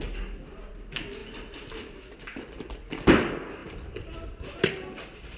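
A few short sharp knocks over a low rumble, the loudest about halfway through and another a second and a half later.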